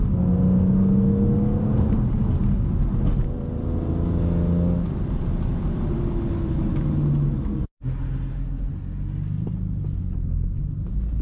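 BMW E46 M3's S54 straight-six, fitted with an Eventuri intake and a Status Gruppe muffler, heard from inside the cabin while driving, its note rising and falling with the revs. The sound cuts out for a split second a little after seven and a half seconds in, then comes back as a steadier, lower cruising note.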